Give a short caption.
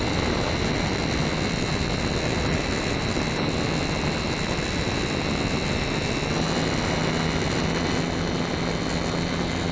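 HobbyZone Super Cub RC airplane in flight, heard from its onboard camera: the electric motor's steady high whine and the propeller buzz over rushing air.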